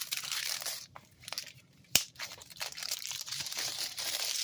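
Plastic shrink wrap crinkling as it is torn and peeled off a Blu-ray case, in two long stretches, with a single sharp click a little over one and a half seconds in.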